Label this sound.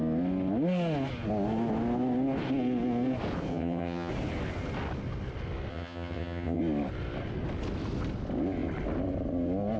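dirt bike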